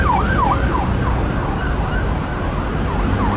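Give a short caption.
Emergency vehicle siren in a fast yelp.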